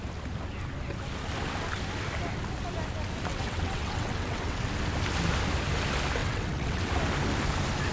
Les marines 1 "espace médical, Grosseto-Prugna, France - Plage de Porticcio
Beach Sound
Capture / ZOOMH6
July 2022